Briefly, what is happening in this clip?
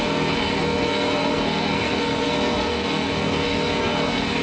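Air compressor running steadily, a constant machine hum over a hiss, feeding air through a hose into a tractor tire to seat it back on its rim.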